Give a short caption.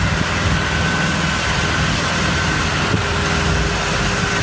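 Small tractor's diesel engine running steadily while driving a mini round baler through cut grass, with a thin steady whine above the engine note.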